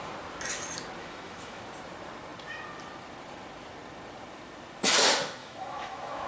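A blowgun fired once, about five seconds in: a single sharp, loud puff of breath driving a dart out of the tube.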